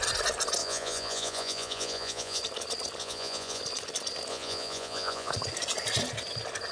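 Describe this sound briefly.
Wooden spoon scooping hot, wet meat-and-vegetable stew out of a clay güveç pot and onto a plate.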